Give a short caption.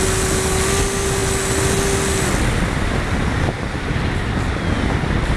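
Wind rushing over the onboard camera of a radio-controlled plane in flight.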